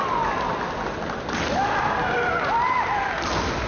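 Kendo kiai: long, drawn-out yells from the fencers that slide up and down in pitch, with two sharp cracks, one about one and a half seconds in and one near the end.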